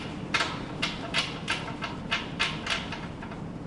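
Light metallic clicks, unevenly spaced at roughly three a second, as a steel adapter is spun by hand onto the threaded end of a MAN B&W diesel engine's cross tie rod, over a faint steady background noise.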